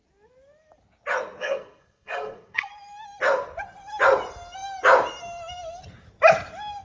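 Staffordshire bull terrier barking: about eight short single barks spaced under a second apart, the last two much louder.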